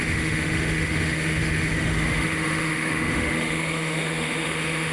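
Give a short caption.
Ultralight trike's engine and propeller running steadily in flight, with wind rumbling over the microphone.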